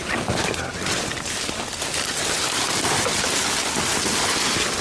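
Close, dense crackling and rustling of dry leaves and brush as someone moves through them, growing louder about two seconds in.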